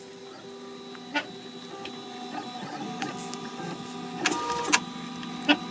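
RepRap Prusa Mendel 3D printer at work, its stepper motors whining in steady tones that jump to new pitches as the print head changes moves. Sharp clicks come now and then, with a cluster about four and a half seconds in.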